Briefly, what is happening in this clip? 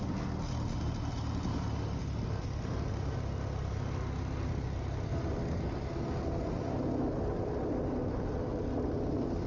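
Allis-Chalmers Model U tractor's four-cylinder engine running steadily while under way, a constant low drone.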